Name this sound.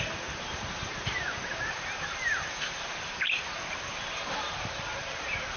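rooster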